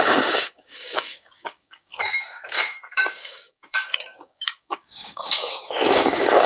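A loud slurp of hot dumpling-hotpot broth drunk from a bowl, then scattered light clinks of chopsticks and spoons against bowls, and a second long slurp near the end.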